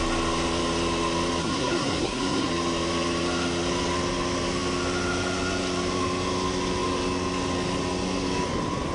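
ATV engine running at a steady throttle while the quad rides across sand dunes; the steady engine note fades near the end.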